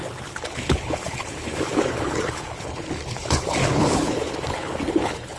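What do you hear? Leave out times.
Muddy irrigation water rushing across a field.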